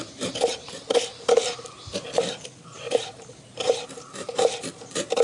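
Knife cutting tender jackfruit into pieces on a cutting board: a series of short cutting strokes, about two a second.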